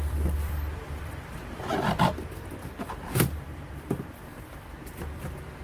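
Cardboard box handled and opened by hand: a dull rumble as the box is shifted on the bench, then rustling and scraping of the cardboard flaps with a sharp click about three seconds in.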